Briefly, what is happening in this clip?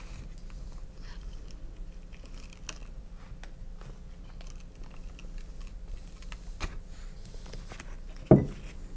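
Craft handling noises: scattered small clicks, rustles and crinkles as rhinestone mesh ribbon is wrapped around a plastic bottle and paper backing is handled.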